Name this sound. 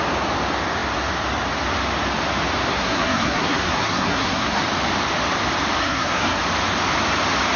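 ocean waves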